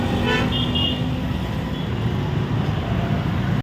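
Street traffic rumbling steadily, with a couple of short vehicle horn toots about half a second to a second in.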